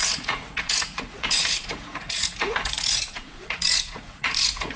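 Ratchet wrench clicking in repeated strokes as the Suzuki GS500F's twin-cylinder engine is turned over by hand, bringing the camshafts round for the valve-shim check.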